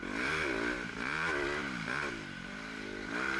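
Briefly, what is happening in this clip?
Dirt bike engine revving up and down, its pitch rising and falling over and over as the throttle opens and closes, with two quieter stretches off the throttle.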